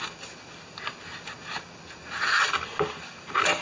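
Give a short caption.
Ball-peen hammer tapping a steel hinge pin into a spring-loaded mower stop-bar housing.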